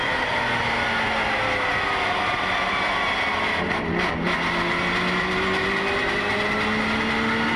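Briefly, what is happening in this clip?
Porsche GT3 Cup race car's flat-six engine, heard from inside the cockpit, running hard at high revs.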